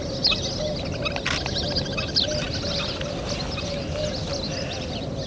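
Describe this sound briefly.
Outdoor birdsong: many small birds chirping with short, high, quick calls throughout, over a steady, faintly wavering lower tone.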